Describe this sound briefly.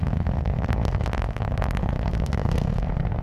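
Falcon 9 rocket's nine Merlin first-stage engines during ascent.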